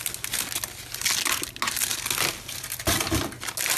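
Clear plastic packaging and plastic shopping bags crinkling and rustling as they are handled, in irregular crackles that are loudest about one and a half seconds in.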